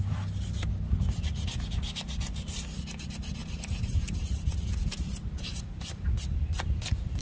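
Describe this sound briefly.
Hand sanding of an old steam whistle's metal bell with abrasive paper: uneven back-and-forth scratchy rubbing strokes, over a low rumble.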